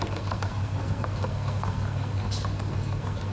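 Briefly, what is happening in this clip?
Typing on a laptop keyboard: irregular light key clicks, over a low steady hum.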